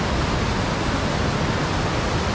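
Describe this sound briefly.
Heavy sea surf breaking and churning over shoreline rocks.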